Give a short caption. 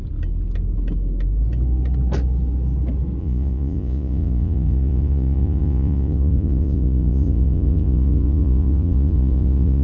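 Plymouth Neon's four-cylinder engine and road noise heard from inside the cabin.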